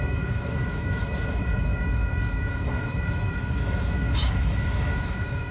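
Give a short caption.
Double-stack container freight train rolling past: a steady low rumble of wheels on rail, with steady high-pitched squealing tones over it and a few brief, louder clatters.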